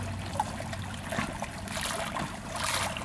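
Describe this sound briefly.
Gentle river water lapping at a rocky bank, with soft irregular small splashes, over a steady low hum.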